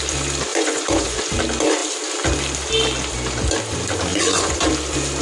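Chopped shallots, green chillies, garlic and curry leaves sizzling in hot gingelly (sesame) oil in a kadai while a steel ladle stirs them, scraping and clinking against the pan several times.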